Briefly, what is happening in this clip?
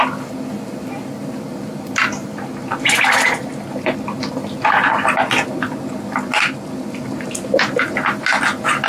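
Live land snails dropped one at a time from a ceramic bowl into a pan of boiling soup: shells clicking and knocking against the bowl and pan, with splashes in the hot liquid.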